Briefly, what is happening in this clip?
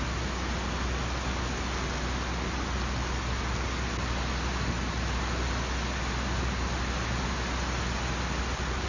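Steady, unchanging drone of a propeller aircraft engine, a deep low hum, blended with a constant hiss of rain.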